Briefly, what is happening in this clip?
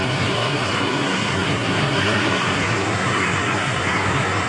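New Holland Dabung 85 tractor's diesel engine running steadily under load as it drags a laser land leveller across loose soil, with a steady rushing noise above the engine note.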